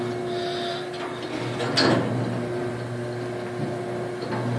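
A single sharp knock about two seconds in, over a steady low hum.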